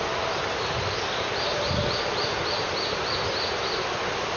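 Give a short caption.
Steady rushing of the Yukabake waterfall, its flow swollen by rain.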